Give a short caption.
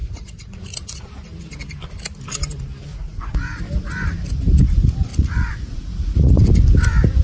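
Barber's scissors snipping hair along a comb: quick, irregular runs of crisp metallic snips.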